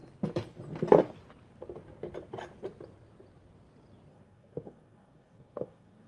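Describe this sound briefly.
Metal bar clamps and a steam-bent wooden strip knocking and clicking as they are fitted against a curved bending form.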